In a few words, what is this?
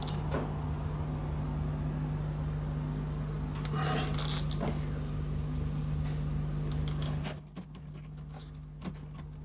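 electrical whine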